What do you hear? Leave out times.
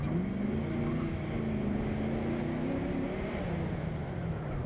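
Ford Mustang's engine driven hard on an autocross run.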